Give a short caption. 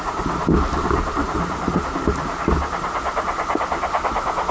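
Distant steam locomotive working a passenger train, its exhaust beats coming as quick, even chuffs.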